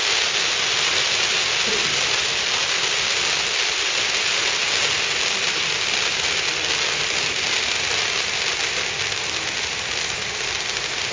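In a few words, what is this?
firework fountain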